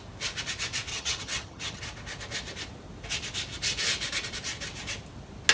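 A paintbrush scrubbing a thin watercolour wash onto paper: two runs of faint, quick bristle strokes, about nine a second, then a single tick near the end.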